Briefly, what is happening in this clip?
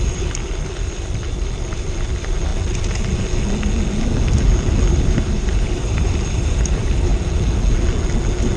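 Bicycle riding on a gravel road: wind rushing over a handlebar-mounted camera's microphone, with tyres rumbling and crackling on the loose gravel.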